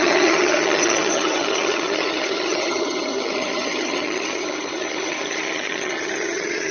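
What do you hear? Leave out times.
1/16-scale radio-controlled M1A2 Abrams tank driving on asphalt: a continuous, steady mechanical drone from the model, with a noisy whir of its drive and tracks underneath.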